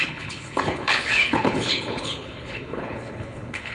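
Indoor doubles tennis play on a hard court: a few sharp racket-on-ball hits around the first second, followed by short high-pitched squeaks of court shoes.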